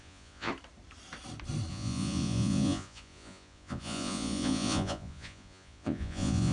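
A vintage curved-sole Record 151 spokeshave cutting shavings along the edge of a wooden board held in a vise: three pushed strokes, each a rasping scrape lasting about a second and a half, with a light click about half a second in.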